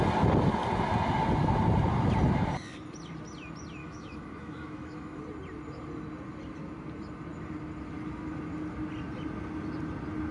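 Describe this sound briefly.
Express train's passenger coaches passing close at speed: a loud, steady rumble and clatter of wheels on the rails.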